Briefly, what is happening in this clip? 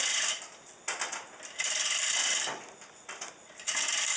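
Manual chain hoist being hand-pulled to lift a truck cab.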